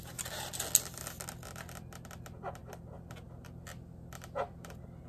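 A marker drawing on a latex balloon face while the balloons are handled: a string of faint, short scratchy clicks with a couple of brief rubbery squeaks.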